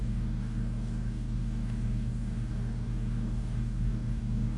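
Steady low hum, unchanging, with nothing else happening.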